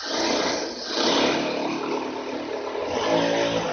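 Handheld electric drill boring a hole into the wall. It starts abruptly just after the beginning and runs steadily, loud throughout.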